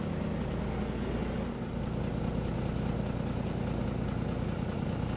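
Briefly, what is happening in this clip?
Forklift engine running steadily, its tone shifting a few times.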